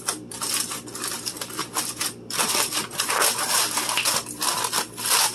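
Aluminum foil crinkling and crackling in short, irregular bursts as hands crimp it tightly around the rim of a disposable aluminum pan.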